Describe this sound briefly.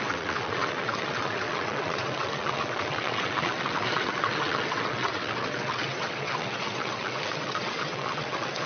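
A dense, continuous clatter of many quick knocks over a steady hiss.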